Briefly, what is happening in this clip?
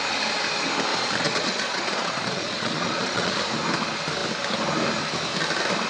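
Electric hand mixer running steadily, its beaters whisking a runny cake batter in a stainless steel bowl.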